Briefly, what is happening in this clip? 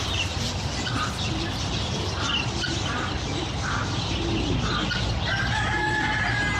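A mix of poultry calls.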